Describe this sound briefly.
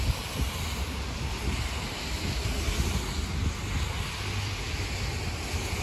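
Car tyres hissing on a wet road as traffic passes, with wind buffeting the microphone.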